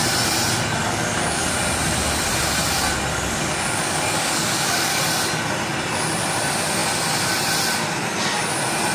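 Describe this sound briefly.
Metal lathe running and turning a screw conveyor shaft, the cutting tool taking a cut in the spinning metal: a steady machine whir and cutting hiss.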